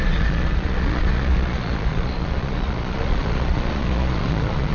Yangming St., Banqiao Dist., New Taipei City - walking in the Street
walking in the Street, Footsteps and Traffic Sound
Banqiao District, New Taipei City, Taiwan, 29 July 2015, ~16:00